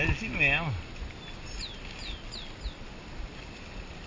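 A person's voice sounds briefly in the first second. Then, about two seconds in, a bird calls four quick, high whistled notes, each falling in pitch.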